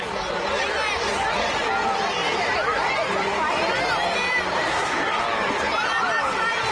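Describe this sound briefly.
Emergency vehicles' siren wails and horn blasts over spectators' chatter.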